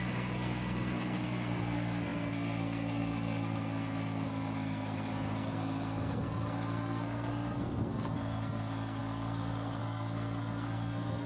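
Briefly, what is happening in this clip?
Compact tractor's engine running steadily at an even speed while it drives a rear-mounted mini rotavator (rotary tiller) tilling the soil.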